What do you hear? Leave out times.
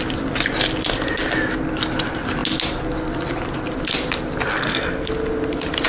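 Close-miked eating of seafood boil shrimp: steady rhythmic chewing with wet mouth sounds, mixed with sharp clicks and crackles of shrimp shell being peeled by hand.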